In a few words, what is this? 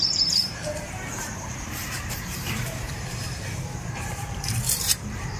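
bird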